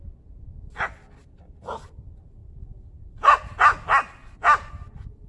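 A dog barking: two separate barks, then a quick run of four louder ones.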